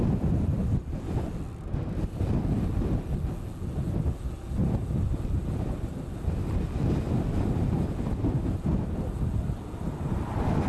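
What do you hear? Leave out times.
Strong, turbulent wind buffeting the microphone while cycling downhill at speed: a loud, uneven low rumble that swells and drops with each gust.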